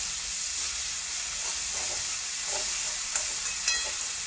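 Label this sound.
frying food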